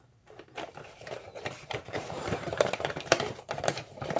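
Origami paper rustling and crackling as fingers pleat it with alternating mountain and valley folds, with a few sharper crackles in the second half.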